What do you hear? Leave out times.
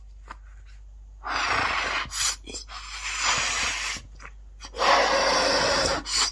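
A white rubber balloon being blown up by mouth.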